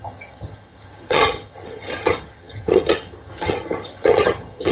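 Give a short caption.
Dishes, pots and utensils clattering.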